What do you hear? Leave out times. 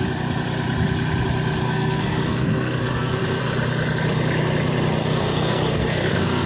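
Small Kubota compact tractor's diesel engine running steadily as it drives, towing a trailer.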